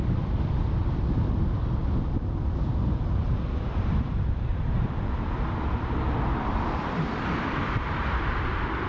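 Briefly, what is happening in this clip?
Car driving through town streets: a steady, loud low rumble of tyres on the road, engine and wind buffeting the microphone.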